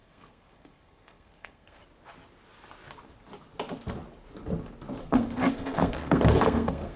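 Knocks, clatter and rustling of a person moving about and handling things close by. Only a few faint clicks at first, then louder and busier from about four seconds in.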